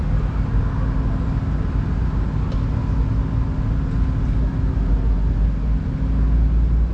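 A vehicle engine running at a steady idle, a low hum with a rumble that grows stronger about two-thirds of the way through.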